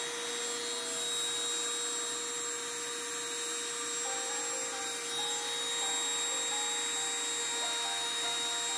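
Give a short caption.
Small handheld rotary tool fitted with a diamond bit, running steadily at high speed while drilling a piece of sea glass: a constant whine with small shifts in pitch.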